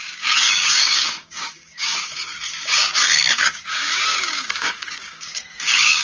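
Kyosho Mini-Z RWD radio-controlled car's small electric motor and gears whining in about five short bursts of throttle, pitch rising and falling with speed, its tires scrubbing and sliding on bare concrete because they have gone slick and grip poorly.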